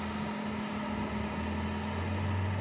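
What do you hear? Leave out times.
Doosan 500LCV excavator's diesel engine idling steadily.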